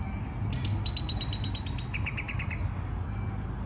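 A songbird singing a quick trill of high notes for about a second, which drops to a lower, slower trill, over a steady low rumble.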